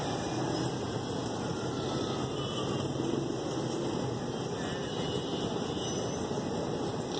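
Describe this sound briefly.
Steady background rumble of street traffic and outdoor noise.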